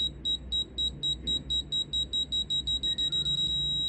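Small 3–12 V buzzer driven by an Arduino Uno, muffled under a thumb, beeping a high tone as a countdown timer. The beeps speed up from about four a second to about seven, then merge into one continuous tone near the end: the timer reaching "detonation".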